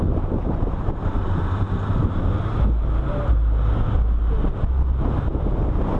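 Wind buffeting a camera mounted low on the outside of a car driving at speed, over the car's steady running and road noise.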